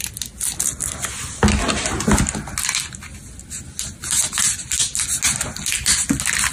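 Plastic wrapping on a shrink-wrapped photo book crinkling and crackling as it is handled, in irregular short crackles that come thickest in the second half.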